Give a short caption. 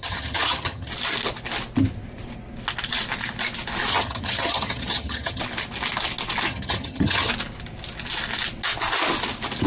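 Foil wrappers of 2019 Bowman baseball card packs crinkling and tearing as the packs are ripped open by hand, with now and then a soft knock.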